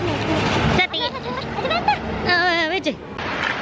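A man's voice talking close to the microphone, with one drawn-out, wavering vocal phrase about two and a half seconds in, over steady street traffic noise; a low vehicle hum fades out in the first second.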